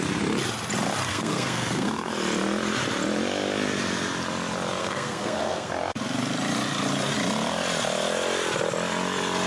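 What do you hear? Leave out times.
Off-road dirt bike engines revving hard and falling back, the pitch rising and dropping repeatedly as the bikes pick their way over forest trail.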